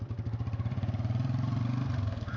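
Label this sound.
motorcycle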